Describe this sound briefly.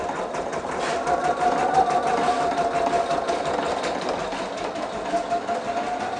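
Singer EM9305 embroidery machine stitching out a design, its needle running in a fast, even patter.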